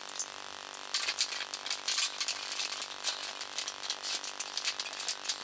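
Small objects clicking and rattling as they are handled and moved around on a workbench, a dense run of short clicks starting about a second in, over a steady hum.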